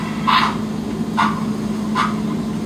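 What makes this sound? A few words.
model train decoder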